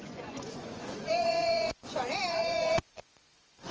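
Two faint, drawn-out vocal calls, each held on one pitch for about half a second, a little over a second in and again about two seconds in.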